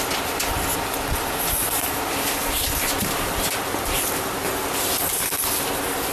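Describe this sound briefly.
Four-day-old Scottish terrier puppies crawling and wriggling on a blanket: soft rustling and scratchy shuffling.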